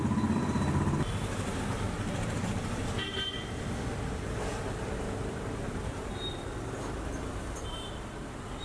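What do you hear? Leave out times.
Street traffic: vehicle engines running steadily, with short horn toots now and then.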